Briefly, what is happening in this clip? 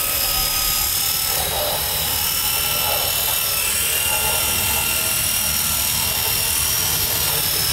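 Corded electric drill spinning a round scrubbing brush against a wet carpet.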